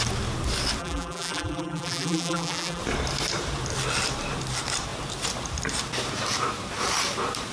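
Grooming brush raking through a molting Siberian husky's thick coat: a quick, irregular run of rasping strokes.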